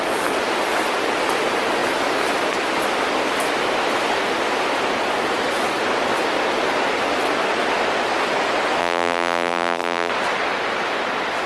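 Rushing water in a mountain gorge, a steady even hiss, with a few faint ticks on top.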